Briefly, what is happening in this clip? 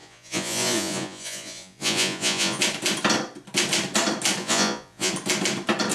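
Royal 440 manual desktop typewriter being typed on.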